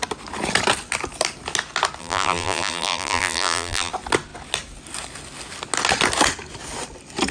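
A toy car's cardboard blister card being torn open, with the clear plastic blister crinkling: a rapid run of sharp crackles and snaps. It is densest in the first half, with a burst about five and a half seconds in, then thins out.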